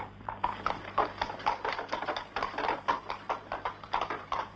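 A horse's hooves clip-clop in a steady rhythm of about four or five strikes a second as it pulls a cart.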